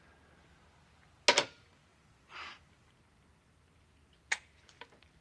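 Corded telephone handset being put down and hung up: a sharp clack about one and a half seconds in, a short rustle, then another click and a few lighter ticks near the end.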